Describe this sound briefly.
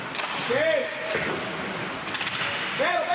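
Ice hockey rink noise: a steady wash of skates and sticks on the ice.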